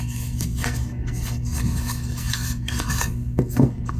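Cardboard card box being handled and opened: paperboard scraping and rubbing with scattered light ticks and taps as the card decks are slid out and set down.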